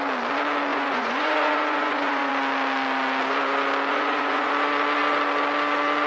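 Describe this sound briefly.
Sport motorcycle engine at high revs, heard from a tank-mounted onboard camera under heavy wind rush.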